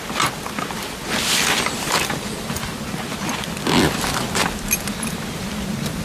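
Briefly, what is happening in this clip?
Camping gear being handled at a backpack: irregular metallic clinks, jingles and rattles from buckles and strapped tools.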